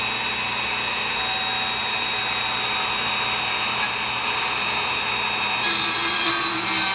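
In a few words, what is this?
router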